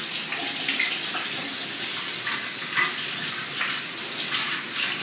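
Kitchen sink faucet running, its water splashing over hands being washed; the flow stops suddenly at the end as the tap is shut off.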